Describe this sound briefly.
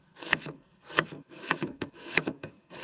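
Chef's knife chopping a raw potato on a wooden cutting board.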